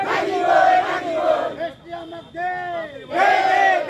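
A crowd of protesters shouting slogans together in long, loud phrases, with a short break between them about two seconds in.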